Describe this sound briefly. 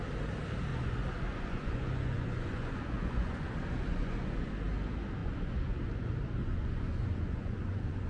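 Road traffic.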